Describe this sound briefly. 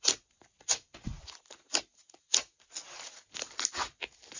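Glossy slime being mixed and worked by hand, giving a run of irregular sticky clicks, pops and crackles.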